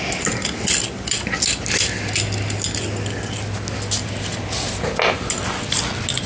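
Light metallic clicks and clinks as a brushless outrunner motor, its aluminum angle bracket and steel bolts are handled and fitted together by hand. A quick run of small clicks comes first, then a sparser few, with one sharper knock about four and a half seconds in.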